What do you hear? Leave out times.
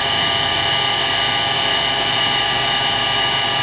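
Celestron CGX equatorial mount's motors whining steadily as the mount slews.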